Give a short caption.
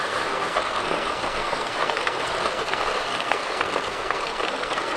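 Steady high whine of an electric RC crawler's motor and gearbox as the Traxxas TRX-4 Defender pulls two other RC trucks under load, over a rough noise of tyres on pavement, leaves and gravel.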